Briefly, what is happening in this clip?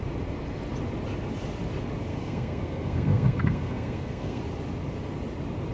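Storm wind and surf heard as a steady low rumble from inside a car.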